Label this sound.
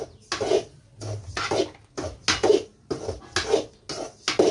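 spatula in pan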